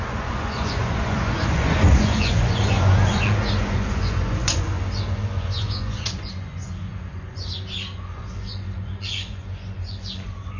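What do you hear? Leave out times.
Birds chirping and calling.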